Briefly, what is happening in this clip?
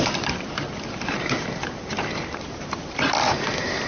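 Scattered small plastic clicks and taps as hands handle the gimbal assembly and wiring inside an opened FrSky Taranis X9D radio transmitter case, irregular and faint.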